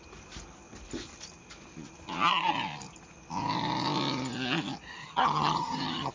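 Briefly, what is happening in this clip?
Puppies growling as they play-wrestle.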